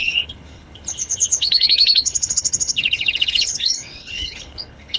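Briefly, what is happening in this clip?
Small finches chirping and trilling: bouts of fast, buzzy trills alternate with many short, arching call notes, with brief pauses between bouts.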